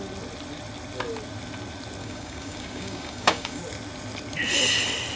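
Chicken karaage frying in oil in an aluminium mess tin, a steady low sizzle with a few sharp clicks, swelling to a louder hiss for about a second near the end as the pieces are lifted out.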